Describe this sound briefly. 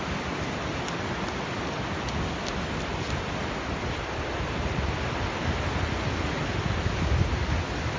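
Ocean surf breaking and washing up a sandy beach: a steady rush of waves and foam.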